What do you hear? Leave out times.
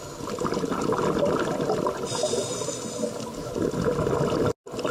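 Scuba diver breathing through a regulator underwater.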